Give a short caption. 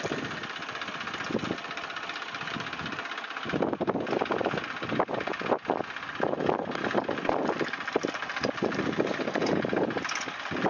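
Farm tractor's diesel engine running steadily as it hauls a trolley loaded with stone slabs, with frequent irregular knocks and rattles over the engine note.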